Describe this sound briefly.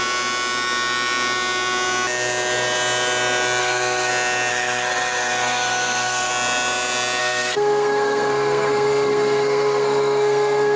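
DeWalt two-speed portable thickness planer running with a steady motor whine as boards are fed through it. The tone of the whine changes abruptly a few times.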